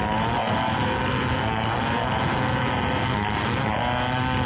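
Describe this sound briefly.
Stihl 070 two-stroke chainsaw running under load, ripping lengthwise through a log to cut planks. Its engine note runs without a break, the pitch wavering up and down as the chain bites.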